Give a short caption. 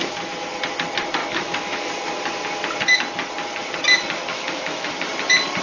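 Treadmill running with a steady motor whine.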